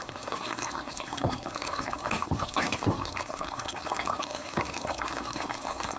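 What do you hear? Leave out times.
Thick chicken curry simmering in a pot, bubbling steadily with scattered sharp pops as bubbles burst.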